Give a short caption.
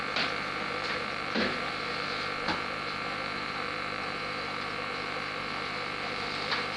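Aquarium sponge filter and air supply running.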